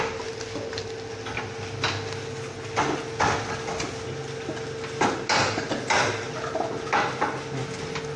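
Irregular metallic clinks and knocks of hand tools against the steel bottom track of a folding gate being fitted, a few louder knocks near the middle, over a faint steady hum.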